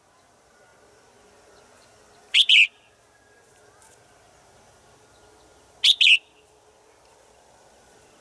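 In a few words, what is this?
bulbul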